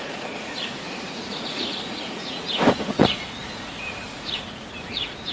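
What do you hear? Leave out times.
Small birds chirping in short, high, often falling chirps, scattered through a quiet background.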